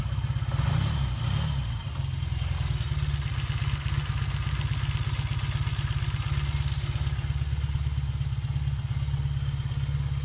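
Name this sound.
motorcycle engine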